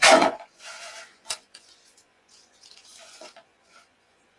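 Two loud clacks in quick succession from a deckle paper trimmer as it is worked on a stack of paper strips, followed by faint paper rustling, a small click and light scraping.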